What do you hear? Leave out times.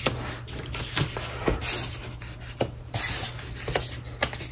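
Paper and card being handled during hand card-making.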